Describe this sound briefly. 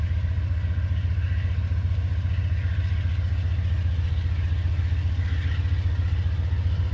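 Diesel freight locomotives approaching with a steady low engine rumble.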